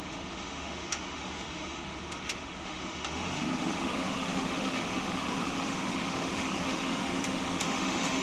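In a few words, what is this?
diesel engine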